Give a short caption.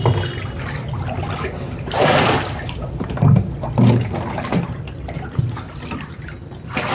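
Water sloshing and splashing in a shallow fish pond as fish stir at the surface, in uneven bursts.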